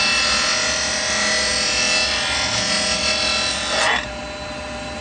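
A spindle gouge cutting along a wooden spindle spinning on a wood lathe, with the bevel riding the wood to hold the depth of cut. The cutting stops about four seconds in with a brief sharp scrape, leaving the lathe running quieter.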